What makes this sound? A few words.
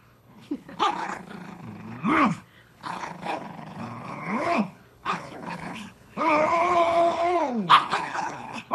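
dog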